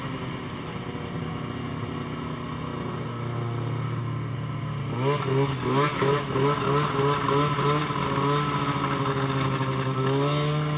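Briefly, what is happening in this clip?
Snowmobile engine running under way, its note rising and falling with the throttle.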